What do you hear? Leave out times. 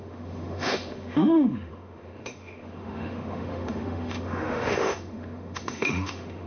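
A man eating with his hands: chewing and mouth noises with scattered light clicks of plates.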